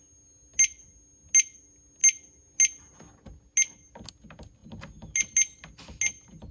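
Tire balancer's keypad beeper giving a short high beep each time a conductive rubber button is pressed, about ten beeps at an uneven pace. Each beep shows a button press registering.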